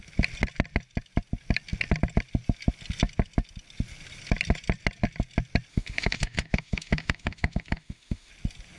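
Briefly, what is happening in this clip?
Mountain bike clattering down a rough dirt trail: a rapid, irregular stream of sharp knocks and rattles as the bike jolts over the ground, over a steady hiss of wind.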